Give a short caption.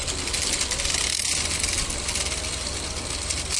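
Plastic K'Nex gear train of a small solar-motor buggy clicking and rattling in short irregular bursts, over a steady low hum.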